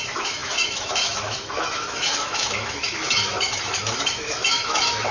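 Rabbit licking the metal spout of a hanging cage water bottle: rapid, irregular metallic clicking, several clicks a second.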